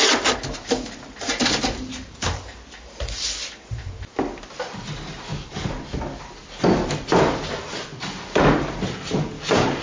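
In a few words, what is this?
cordless drill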